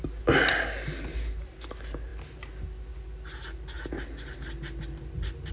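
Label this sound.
handling noise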